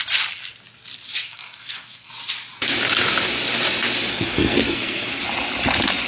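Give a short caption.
Kitchen work sounds: scattered light clicks and knocks of utensils and containers.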